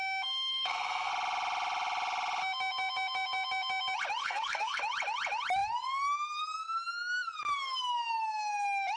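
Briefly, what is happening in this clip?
A run of US fire truck and police car sirens, one pattern after another: steady blaring horn-like tones, a slow wail rising and falling, a fast warbling yelp, a stepped two-note hi-lo, and rapid pulsing. Several of the wails speed up into the yelp.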